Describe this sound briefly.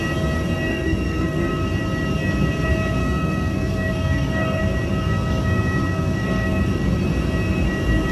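Steady rush of air with a constant high whine from a parked airliner's running systems, heard from the jet bridge and cabin door during boarding.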